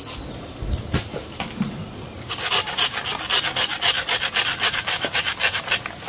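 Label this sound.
scraping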